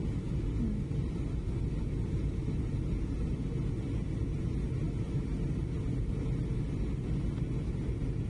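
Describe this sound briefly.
Steady cabin noise of an airliner in flight, heard from inside the cabin: a constant low rumble of engines and rushing air.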